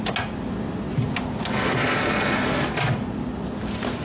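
A disc clicking into place on a DVD player's open tray, then the tray motor whirring shut for about a second and ending in a clunk.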